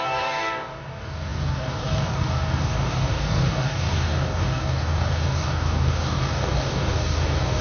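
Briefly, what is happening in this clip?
Train horn sounding short chords.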